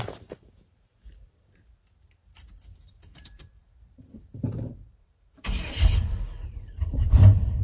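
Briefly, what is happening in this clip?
Keys rattle in the cab.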